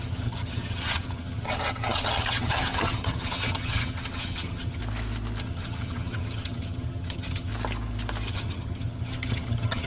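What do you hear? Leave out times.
Banana leaf rustling and crinkling in short spells as it is folded and pressed by hand, with a few sharp clicks, over a steady low hum.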